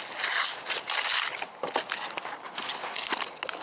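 Irregular rustling, crunching and crackling scuffs from someone clambering over a fence with a phone held in one hand, with a few sharp clicks among them.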